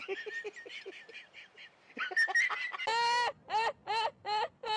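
Laughter: quieter quick laughing at first, then from about three seconds in a loud, high-pitched laugh, one long note followed by even 'ha' bursts about three a second.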